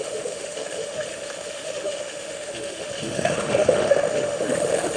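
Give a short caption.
A scuba diver's breathing recorded underwater.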